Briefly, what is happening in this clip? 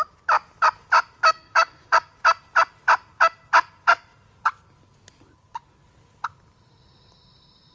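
Turkey yelping.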